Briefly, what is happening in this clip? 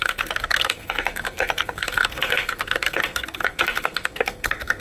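Typing on a mechanical keyboard fitted with NovelKeys x Kailh Cream linear switches in a clear acrylic case.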